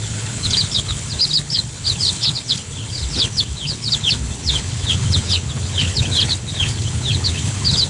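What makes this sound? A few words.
chicks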